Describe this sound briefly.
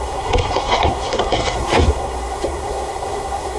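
Peregrine falcon's feet tapping and scraping on a roof grating as it moves along and takes off.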